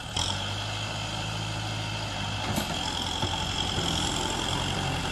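Kubota M6040SU tractor's diesel engine running steadily under load as its front blade pushes into a pile of dirt. The engine gets louder about half a second in, and there is a single sharp knock near the middle.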